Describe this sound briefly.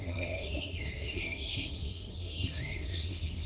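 Many birds chirping and calling over a steady low city hum.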